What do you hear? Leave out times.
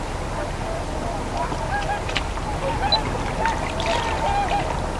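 A flock of waterfowl calling: many short, overlapping calls at a middle pitch, going on without a break.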